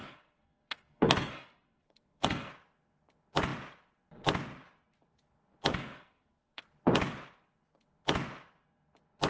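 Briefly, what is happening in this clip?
1911 pistol shots in an indoor range.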